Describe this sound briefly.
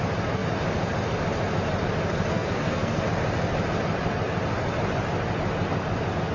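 Off-road truck's engine running steadily at an even pitch.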